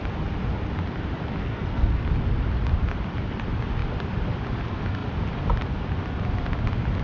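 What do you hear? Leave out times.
Rain falling on an umbrella held overhead: many small drop ticks over a steady hiss and a low rumble.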